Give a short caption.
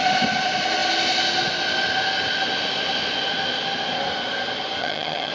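Siemens Desiro electric multiple unit pulling away: a steady electric whine that rises slowly in pitch as the train accelerates, fading as it leaves.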